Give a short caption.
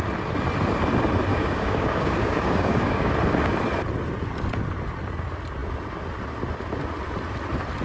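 Vehicle travelling along a road: steady engine and road noise with gusts of wind buffeting the microphone.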